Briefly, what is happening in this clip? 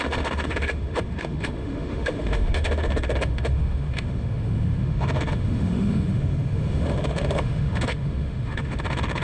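Small needle file scraping on a steel fishhook in bursts of quick strokes with short pauses between, filing the point into a barb.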